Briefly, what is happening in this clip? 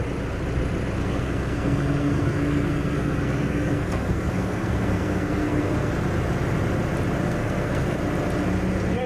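Heavy machinery at work: a telehandler's diesel engine running.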